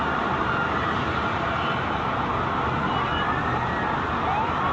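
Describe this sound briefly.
Several emergency-vehicle sirens wailing and overlapping, their pitches sliding up and down, over a steady rush of city street noise.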